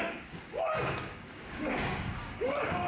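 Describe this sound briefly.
Boxing gloves landing punches during sparring.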